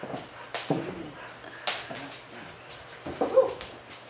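Kittens playing on a hardwood floor and rug: a few scattered light knocks and thumps from pouncing paws, and a short mewing cry from a kitten about three and a half seconds in, the loudest sound.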